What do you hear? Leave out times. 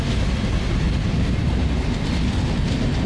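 SBB passenger coaches of a departing locomotive-hauled train rolling past: a steady low rumble with the wheels clicking over rail joints.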